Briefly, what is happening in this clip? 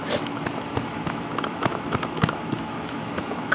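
Rustling and scattered small clicks of a camera rubbing against a cat's fur as the cat moves.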